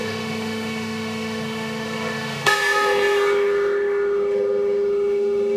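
Large old school bell on a cast iron yoke, rung once about two and a half seconds in: a sharp strike, then several ringing tones whose high ones fade within about a second. A low hum from an earlier strike is still sounding before it and rings on after it.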